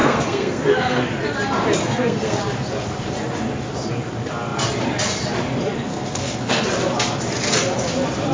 Restaurant Lightly Busy